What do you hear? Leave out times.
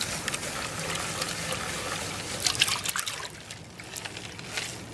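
A plastic gold pan being worked in a tub of muddy water: water sloshing and trickling off the pan's lip as gravel and sediment are washed out, with louder splashes and pours now and then as the pan is dipped and tipped.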